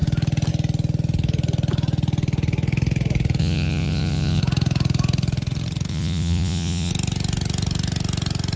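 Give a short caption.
A small engine running steadily.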